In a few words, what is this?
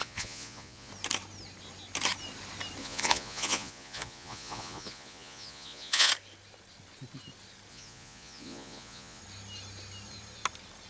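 camera shutter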